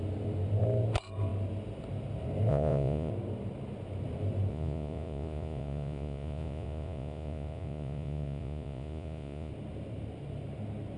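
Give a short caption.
Ferrari engines idling and maneuvering at low speed, heard from well above, with the throttle blipped so the revs swell briefly several times.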